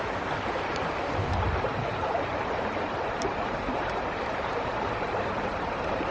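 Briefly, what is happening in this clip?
Big Sur River water flowing, a steady, even rush.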